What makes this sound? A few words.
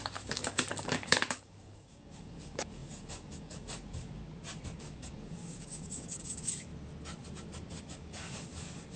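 plastic bag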